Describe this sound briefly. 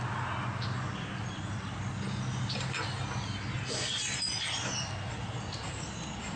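Scattered light metallic clinks and a few squeaky chirps from hand work fitting the hub on a Dana 71 axle, over a steady low hum.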